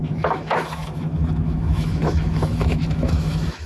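A few small clicks and one sharp knock about a second in, then soft paper rustling as coloring-book pages are handled and turned, over a steady low hum.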